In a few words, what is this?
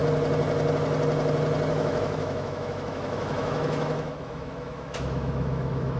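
car engine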